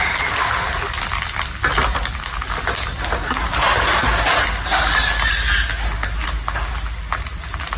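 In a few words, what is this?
frying egg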